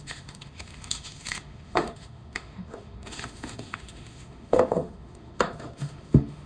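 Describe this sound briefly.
Cardboard firework tubes being torn apart and handled on a tabletop: irregular tearing and rustling of paper, with light knocks of the tubes against each other and the table, a few of them sharper.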